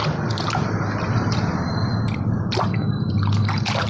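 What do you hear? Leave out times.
A hand swishing and scrubbing a small plastic toy in a bucket of water: steady sloshing broken by small splashes and drips.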